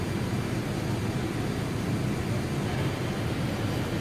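Steady low rumble inside the cabin of a Boeing 787 Dreamliner in the climb after takeoff: engine and airflow noise heard from a window seat.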